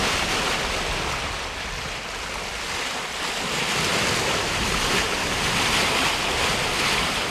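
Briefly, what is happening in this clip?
Bow wave of a Westsail 32 sailboat under way, rushing and splashing along the hull, with wind buffeting the microphone.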